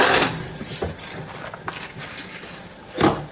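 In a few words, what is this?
knife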